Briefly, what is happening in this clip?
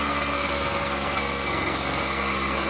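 Honda MB50's 49 cc single-cylinder two-stroke engine and exhaust running steadily under way.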